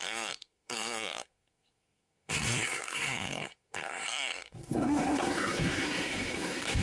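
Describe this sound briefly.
A long run of separate fart noises, some short and some drawn out with a buzzing pitch.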